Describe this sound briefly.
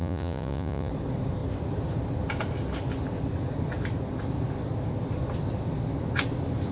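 Scattered sharp clicks and light plastic knocks of hands fitting a new steam tank and its fittings into a whole-home steam humidifier cabinet.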